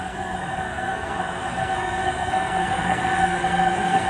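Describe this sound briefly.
DB class 185 electric locomotive hauling a freight train of car-carrier wagons as it approaches: a steady whine over the rolling noise of the wheels, growing louder.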